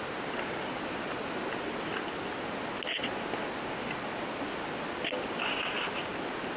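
Handling noises over a steady low room hiss: a sharp click about two and a half seconds in, another about five seconds in, then a few smaller clicks.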